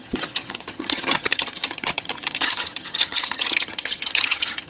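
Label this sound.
foil wrapper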